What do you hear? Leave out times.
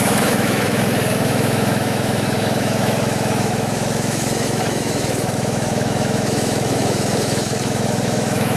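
1969 Chevy Malibu's engine running at a steady idle.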